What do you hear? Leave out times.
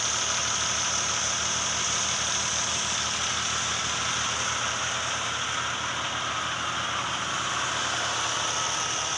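Tractor-driven wheat thresher running steadily under the tractor's engine, its drum and fan turning with a constant high whine over the engine's drone.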